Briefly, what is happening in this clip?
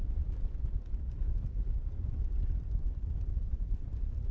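Strong wind buffeting a microphone on a sailboat under sail: a steady, loud, gusting low rumble.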